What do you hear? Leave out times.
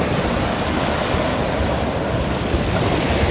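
Small ocean waves washing onto the shore of a bay.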